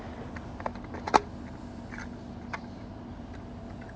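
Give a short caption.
Hard plastic parts of a toy airliner clicking and knocking as a tail stabiliser is pushed into its slot on the fuselage: a few scattered clicks.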